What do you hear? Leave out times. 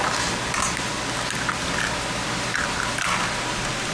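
Eggs being cracked open by hand over a stainless steel bowl.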